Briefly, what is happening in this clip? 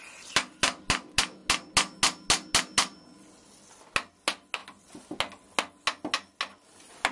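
A steady hiss from the opened compressor head joint of a water-logged refrigeration compressor.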